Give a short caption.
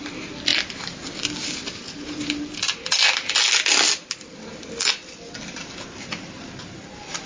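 Side-cutting pliers snip the ties holding a reflective LED band to its packaging card: several sharp clicks with a dull bump in between.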